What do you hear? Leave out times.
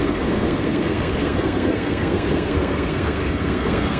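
Freight train of mixed cars rolling steadily past, a continuous rumble of steel wheels on rail with regular clicks over the track joints.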